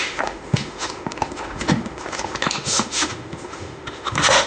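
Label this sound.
packaging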